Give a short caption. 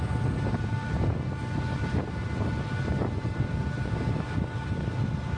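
Steady low drone of a fastcraft's engines, mixed with water rushing along the hull and wind on the microphone, heard from the open deck as the boat slows down.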